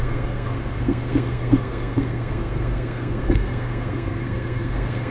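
Marker pen writing on a whiteboard: a run of short, faint strokes as words are written out by hand.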